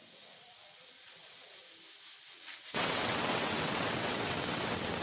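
Pressure cooker on a gas flame whistling: the steam hiss at the vent builds for about three seconds, then the weight lets go and a loud steady blast of steam rushes out. The whistle is the sign that the cooker has come up to pressure.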